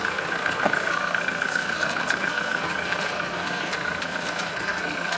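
A vehicle running steadily, with a constant high whine over an even noise.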